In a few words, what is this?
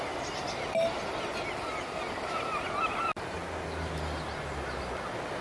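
ambience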